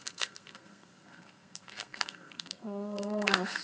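Candy wrappers crinkling, with scattered light clicks, as wrapped sweets are handled. About three seconds in, a voice holds one long drawn-out sound.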